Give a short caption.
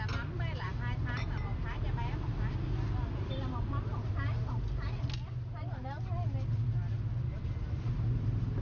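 Busy street ambience: voices chattering on and off over a steady low rumble of motorbike traffic, with a few short clicks.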